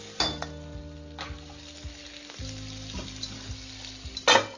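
Pointed gourds (potol) sizzling as they shallow-fry in oil in a kadai, with a metal spatula scraping and knocking against the pan a few times, the loudest knock near the end.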